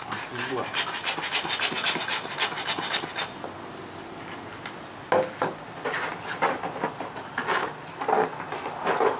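A latex balloon being filled with a hand air pump in rapid scratchy strokes, then a sharp snap about four and a half seconds in, followed by the rubber squeaking and rubbing as it is handled and twisted with the fingers.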